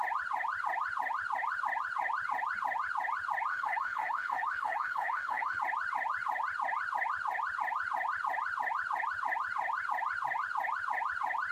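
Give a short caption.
Australian police car siren on its yelp setting: a fast, steady, continuous up-and-down wail that repeats evenly without a break.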